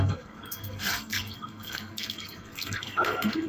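A hand swishing thin raw potato slices around in water in a steel kadai, rinsing them clean: irregular splashes and drips.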